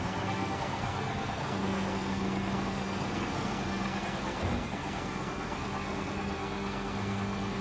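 Garbage packer truck's engine idling with a steady hum. A single short knock about four and a half seconds in.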